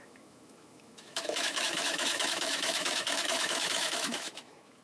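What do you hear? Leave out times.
Wire whisk beating egg and evaporated milk in a plastic container.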